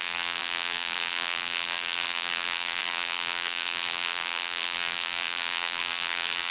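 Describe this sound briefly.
Strings of Chinese firecrackers going off nonstop in a dense, rapid crackle of small bangs.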